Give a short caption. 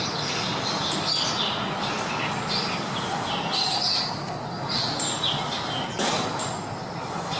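Small birds chirping in short, repeated calls throughout, over a steady hiss of outdoor background noise.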